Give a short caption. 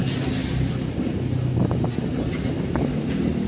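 Loaded container flatcars of a freight train rolling past close by: a steady rumble of steel wheels on the rails.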